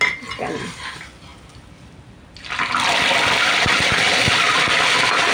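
Whole mujair (tilapia) deep-frying in hot oil in a wok: after a short knock early on, loud steady sizzling starts about two and a half seconds in as the fish goes into the oil, with a few low knocks midway.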